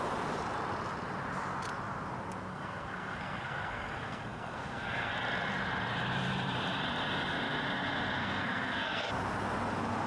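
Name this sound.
locomotive horn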